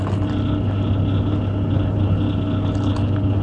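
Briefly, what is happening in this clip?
Hoover 0307 washing machine running: its electric motor hums steadily while the side-mounted pulsator churns the soapy wash water, with a few brief splashes.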